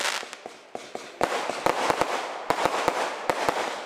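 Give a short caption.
Evolution Fireworks Quasar, a 100-shot firework cake, firing continuously: a rapid run of shots launching and bursting with a dense crackling between them, broken by a couple of short lulls.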